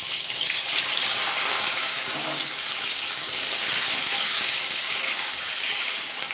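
Paneer cubes sizzling as they fry in hot oil with a little ghee in a steel kadai. There is a steady dense hiss with fine crackle, and a spatula stirs and turns the cubes.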